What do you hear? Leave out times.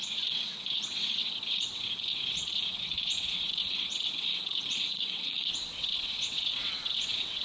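Dense chorus of insects trilling steadily at a high pitch, with a regular series of short, higher chirps repeating above it.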